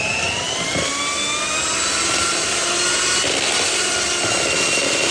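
Electric hand mixer beating cake batter, its motor whine rising in pitch as it spins up and then running steadily. There is a brief louder rattle about three seconds in.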